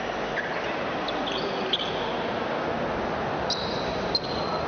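Steady crowd hubbub filling a basketball arena, with a few short high squeaks of sneakers on the hardwood court.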